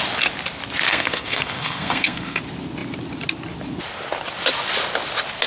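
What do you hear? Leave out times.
Metal poles of a folding camp bed being slid through its fabric sleeves and fitted into the frame: scattered clicks and knocks over fabric rustling, with one sharp click.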